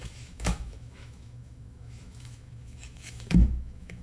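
Trading cards being handled and flicked through by hand in soft clicks and rustles, with a light knock a little under a second in and a sharp thump on the desktop about three and a half seconds in, the loudest sound.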